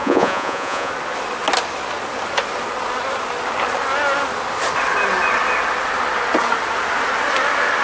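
Honeybees buzzing over an opened hive, a steady hum that grows a little louder about halfway through as a hive body is lifted off and the bees are disturbed. Three sharp knocks in the first three seconds, the first the loudest, as the wooden hive boxes are handled.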